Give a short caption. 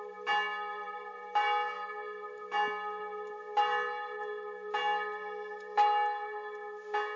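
Church bells in a tower ringing to call people to a church service: an even, unbroken run of strokes, each ringing on into the next over a steady low hum.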